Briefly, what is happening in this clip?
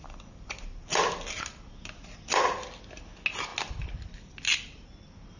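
Plastic toy cut-apart fruit with hook-and-loop-joined halves being handled and sliced with a plastic toy knife: sharp clacks and brief rasps as the halves are pressed together and pulled apart. A couple come early.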